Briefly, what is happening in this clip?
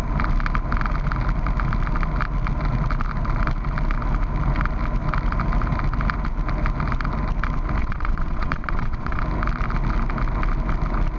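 Honda PC800 motorcycle's V-twin engine running steadily under way, with constant wind and road noise.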